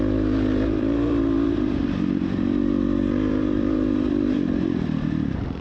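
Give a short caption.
Single-cylinder four-stroke enduro dirt bike engine running loud.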